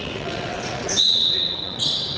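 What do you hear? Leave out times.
Basketball game sounds in a large, echoing gym: a ball bouncing on the hardwood floor, sneakers squeaking in short sharp bursts now and then, and players calling out to one another.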